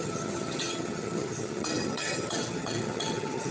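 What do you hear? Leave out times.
Small stainless steel plate clinking and knocking as a toddler handles it on a tiled floor.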